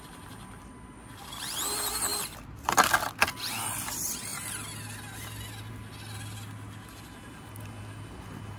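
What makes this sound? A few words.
RC crawler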